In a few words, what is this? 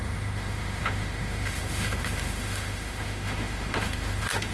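handling noise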